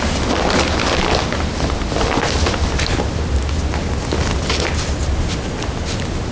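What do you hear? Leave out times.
Puppies scuffling and rustling about on bedding.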